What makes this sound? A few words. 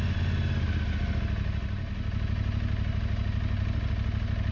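motorcycle exhaust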